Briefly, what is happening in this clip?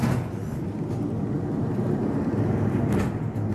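Double-decker electric tram running along its track, with a steady low hum from the motors, rattling of the car and frequent knocks from the wheels on the rails.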